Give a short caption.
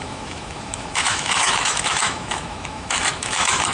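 A plastic 3×3 Rubik's cube being turned quickly by hand, its layers clicking rapidly.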